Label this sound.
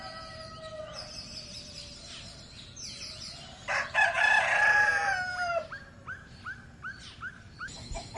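rooster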